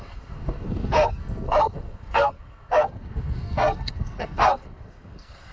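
Spanish Water Dog barking for a ball: about seven short barks at an even pace over the first five seconds, with wind rumbling on the microphone.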